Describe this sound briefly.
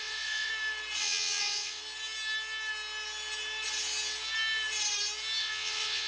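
A Dremel rotary tool with a spiral fluted cutter runs at a steady high whine while it cuts through brass, joining drilled holes into a slot in a knife guard. The pitch sags and recovers as the cutter is pushed into the metal.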